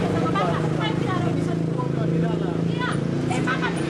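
A motorcycle engine idling steadily, with several people's raised voices over it.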